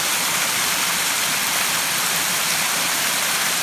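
Small woodland stream tumbling over rocks, a steady, even rush of water.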